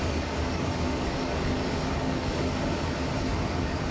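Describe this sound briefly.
Steady engine noise on an airfield flight line: a continuous low rumble with a constant hum and a faint high whine, unchanging throughout.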